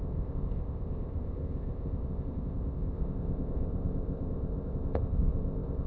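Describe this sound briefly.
Car driving, heard from inside the cabin: a steady low road and engine rumble.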